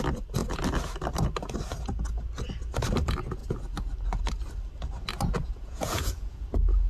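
Hands handling a VW Polo Mk4's plastic handbrake warning light switch and its bracket under the handbrake lever: irregular small plastic clicks, knocks and rustling. There is a brushing sound about six seconds in and a heavier thump just after.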